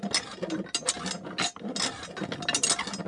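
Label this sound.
hand pump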